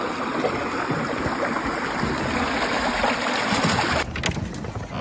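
River water flowing and gurgling steadily. About four seconds in it cuts off abruptly to a quieter background with a few knocks.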